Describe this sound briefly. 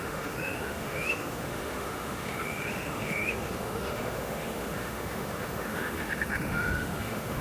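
Large flock of waterbirds on tidal mudflats calling faintly, with many short, overlapping calls over a low steady rumble.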